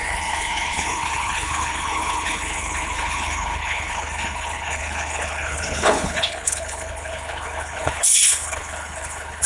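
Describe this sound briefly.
Diesel dump truck's engine running at low revs as the truck creeps forward after tipping its load of crushed stone.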